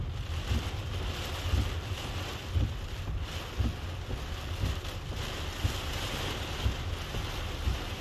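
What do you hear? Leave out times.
Heavy rain drumming on a car's roof and windscreen, heard from inside the car: a dense, steady patter with a low rumble underneath.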